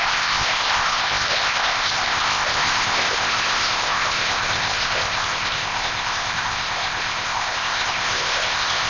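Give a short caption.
Rain and muddy runoff water running over stones.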